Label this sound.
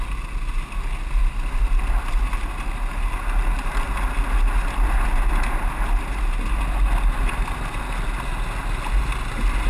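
dirt bike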